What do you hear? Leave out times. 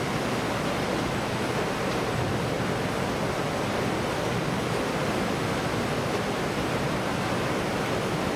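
Steady, even noise of a fish-processing line running aboard a commercial fishing boat: conveyor machinery and water, with a thin high whine running through it.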